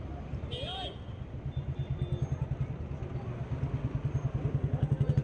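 A vehicle engine running close by with a rapid low throb that grows louder over the last few seconds. Voices call out, and a brief shrill tone sounds about half a second in.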